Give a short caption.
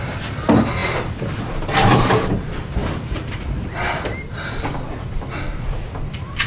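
Wooden under-bed drawer being pulled open with a scrape, after a sharp knock.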